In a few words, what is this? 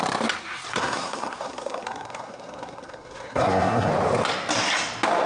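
skateboard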